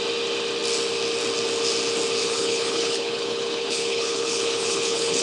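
Belt grinder running with a steady hum while the square steel shank of a hardy tool is pressed against its abrasive belt, making a continuous grinding hiss. The oversized shank is being ground down to fit the anvil's hardy hole.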